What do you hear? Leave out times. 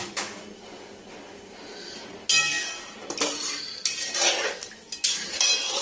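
A flat metal spatula scraping and knocking against a metal kadai as watery curry is stirred, in irregular clusters of clinks and scrapes.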